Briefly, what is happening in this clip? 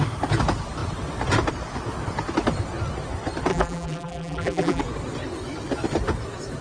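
Carriages of a 15-inch-gauge miniature steam railway running along the track: a steady rumble of wheels on rail with irregular clicks and knocks.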